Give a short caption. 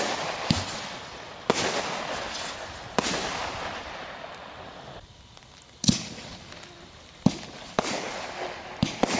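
Shogun 25-shot multishot fireworks cakes firing: a rapid run of sharp launch reports and aerial shell breaks, each trailing off in a hiss of burning stars.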